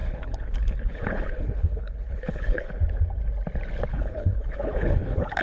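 Water heard from underwater through the camera's case: a muffled low rumble with scattered knocks. Near the end comes a rush of bubbles and splashing as the camera comes up to the surface.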